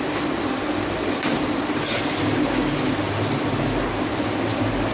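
A serving spoon clinks once against the pan about one and a half seconds in, followed by a softer scrape, over a steady low kitchen hum.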